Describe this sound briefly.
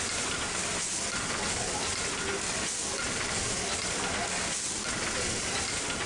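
Triple-expansion steam pumping engine running slowly: a steady hiss of steam and mechanical clatter.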